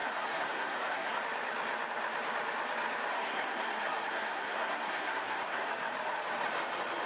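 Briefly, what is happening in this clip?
Warm Deutz BF6M1015 V6 diesel being turned over by a run-in stand's electric motor without firing: a steady mechanical whir and clatter.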